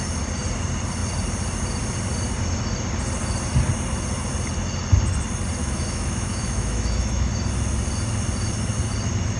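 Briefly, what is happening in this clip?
Night insects chirping in a steady, finely pulsing chorus over a continuous low rumble.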